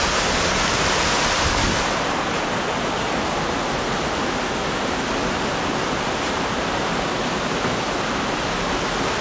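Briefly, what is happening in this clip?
Steady rushing of running water, even and unbroken.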